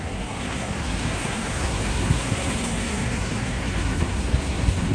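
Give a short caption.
Outdoor city-street ambience.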